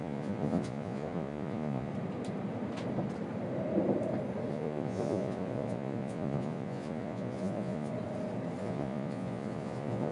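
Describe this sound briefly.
Cabin running noise of an N700 series Tokaido Shinkansen train in motion: a steady rumble with a few faint clicks.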